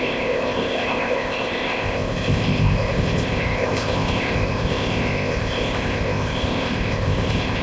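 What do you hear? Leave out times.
Empty coal hopper cars of a freight train rolling past.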